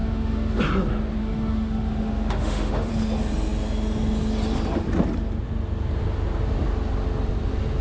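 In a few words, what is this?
truck engine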